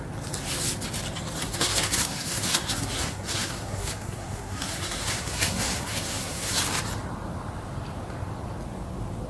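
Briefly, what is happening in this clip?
A person chewing a mouthful of McRib pork sandwich close to the microphone.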